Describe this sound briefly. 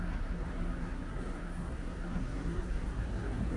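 City street traffic: cars and other vehicles driving past, a steady wash of engine and tyre noise.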